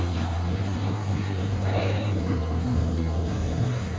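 Steady low drone of a wakeboard tow boat's engine running out on the water. Over it is a murmur of indistinct voices, with one voice rising and falling in pitch about halfway through.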